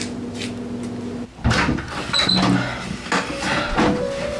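Interior door being opened by its knob, with a series of sharp clicks and knocks from the knob and latch about once a second, starting about one and a half seconds in. Before that there is a low steady hum, which cuts off suddenly.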